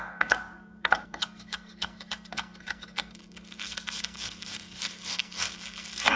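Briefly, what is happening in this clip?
Chef's knife chopping on a wooden cutting board.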